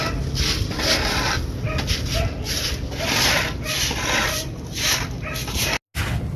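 A stiff hand broom scrubbing over wet, freshly poured concrete while it is being hosed down, in quick rhythmic hissing strokes about two a second. The strokes stop near the end.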